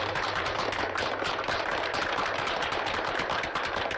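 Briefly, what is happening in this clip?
Audience applause.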